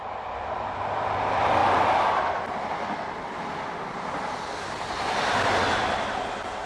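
High Speed Train with Class 43 diesel power cars passing at speed. The noise swells as the leading power car goes by about one and a half seconds in, stays up while the coaches run past, and swells again as the trailing power car passes near the end.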